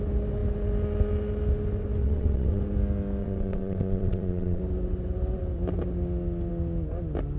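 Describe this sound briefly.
BMW S1000R inline-four engine running through an Akrapovic full exhaust while riding.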